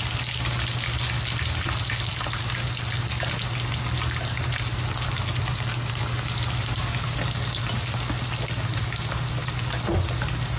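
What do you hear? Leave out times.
Chicken pieces deep-frying in hot oil: a steady sizzle with many small crackling pops as the pieces are turned with wooden chopsticks, over a low steady hum.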